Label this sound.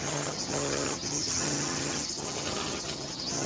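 engine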